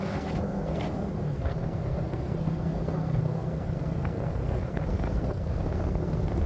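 Steady drone of a motor vehicle's engine, with a constant rushing noise over it.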